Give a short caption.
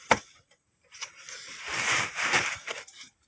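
Paper shopping bag rustling as it is handled and looked into.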